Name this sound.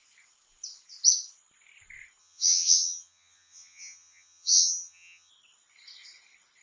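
bird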